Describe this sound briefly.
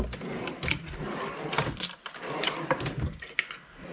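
Footsteps and rummaging: irregular clicks, knocks and low thumps as someone moves about and handles things, including a road-case tool drawer of screwdrivers and hex keys.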